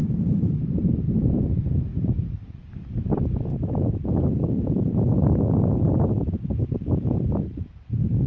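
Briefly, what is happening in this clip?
Wind buffeting the phone's microphone in loud, uneven gusts of rumble.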